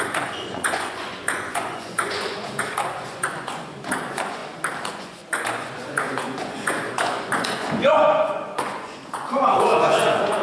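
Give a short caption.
Table tennis rally.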